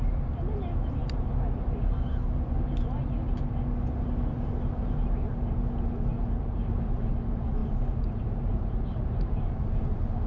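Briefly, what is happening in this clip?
Road noise heard inside a car cruising at highway speed: a steady rumble of tyres and engine.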